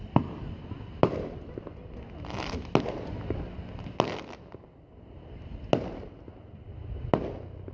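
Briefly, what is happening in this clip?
Fireworks display shells bursting one after another.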